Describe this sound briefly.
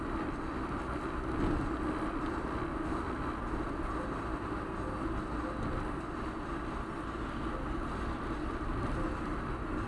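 Steady road noise of a car being driven, with tyre and engine rumble heard from inside the cabin, and a few soft thumps along the way.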